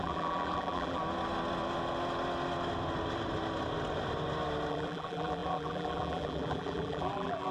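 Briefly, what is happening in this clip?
Onboard sound of a small open-wheel dirt-track race car's engine running hard at high revs.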